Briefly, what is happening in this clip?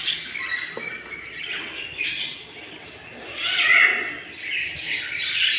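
Budgerigar chicks about 17 days old chirping and squawking in their nest box.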